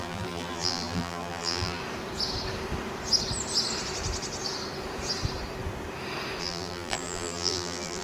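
Small birds chirping: short high notes repeated roughly every half-second to second, with a couple of quick trills, over a steady low hum and a light rumble. A single sharp click about six and a half seconds in.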